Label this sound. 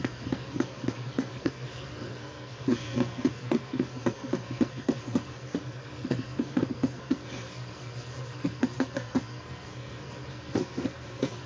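tapping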